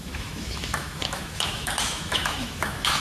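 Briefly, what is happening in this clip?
Table tennis rally.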